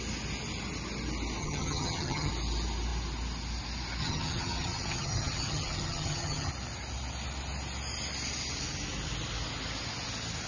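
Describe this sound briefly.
Street traffic on wet roads.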